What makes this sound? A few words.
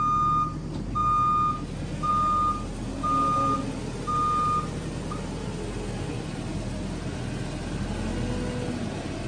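telehandler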